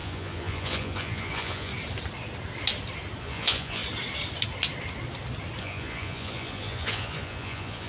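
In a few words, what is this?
insects, firewood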